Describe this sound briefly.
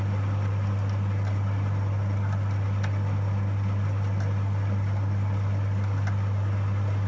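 Motor-driven roller grain mill crushing malted barley: a steady low motor hum under the crackle of grain passing through the rollers.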